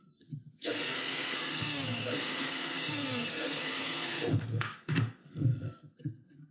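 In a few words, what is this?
cordless drill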